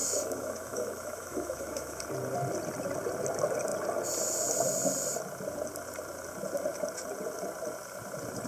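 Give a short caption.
A scuba diver breathing through a regulator, heard underwater.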